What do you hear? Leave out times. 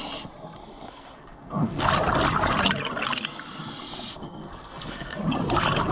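Diver breathing through a scuba regulator close to the microphone: a hiss on each inhale.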